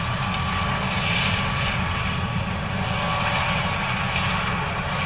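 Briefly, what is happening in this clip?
John Deere S670 combine running steadily as it harvests corn: a continuous heavy engine and machinery rumble with a steady thin whine above it, and a few short low thumps.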